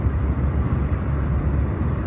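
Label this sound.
spoon and bowl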